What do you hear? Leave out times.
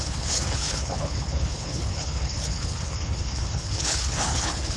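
Outdoor ambience with a steady high-pitched insect drone and a low rumble underneath, broken by a few short rustles or scuffs.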